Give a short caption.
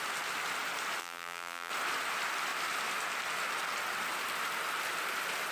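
Heavy rain falling steadily, with water pouring off a roof edge.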